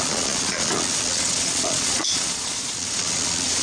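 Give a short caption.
Grilled chicken pieces and herbs sizzling in a stainless steel wok.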